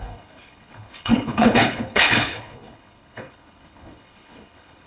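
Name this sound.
dishes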